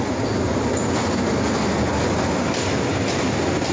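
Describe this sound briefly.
Hitachi-built diesel-electric locomotive (SRT HID class) hauling a passenger train into a station, its engine and running noise growing steadily louder as it nears.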